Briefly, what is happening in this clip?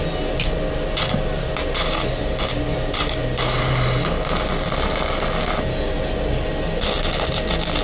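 Stick welding with an inverter welding machine set to 150 amps: a run of sharp snaps and pops as the electrode is struck against the steel.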